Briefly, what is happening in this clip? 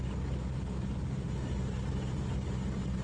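Military transport aircraft's engines droning steadily, heard from inside the cargo hold with the rear ramp open in flight. A deep, even hum sits under a thin high whine and a wash of air noise.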